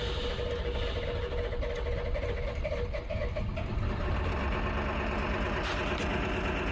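A 7.3 Power Stroke diesel in a 1999 Ford F-250 cranking over steadily on its starter during a crank-no-start. The cranking gets louder about halfway through, and the engine begins to fire toward the end as high-pressure oil pressure finally builds.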